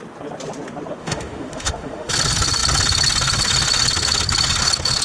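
A motor-driven shop tool switches on abruptly about two seconds in, runs steadily with a high whine for about three seconds, then stops; before it, light clicks and handling noises.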